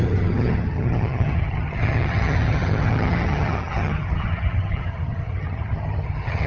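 Pakistan Railways diesel locomotive heard at a distance: a low steady engine drone that fades out about a second in, giving way to a steady rushing noise.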